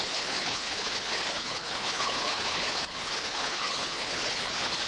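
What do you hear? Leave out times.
Heavy rain pouring steadily on tree foliage: a dense, even hiss.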